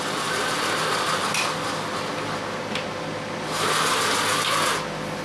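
Levolor cordless cellular shade being raised and lowered by hand: the pleated fabric rustles as it moves, with a few light clicks from the rail and spring mechanism. The rustling is loudest for about a second around four seconds in.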